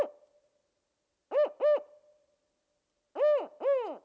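Spotted owl hooting: a single hoot, then a pair of hoots about one and a half seconds in, then another pair near the end, each note rising and then falling in pitch.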